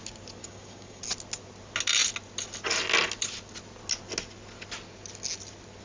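Steel bolts clinking and rattling as they are handled and started by hand into the bolt holes of a rotator housing: irregular metallic clicks and short jangles.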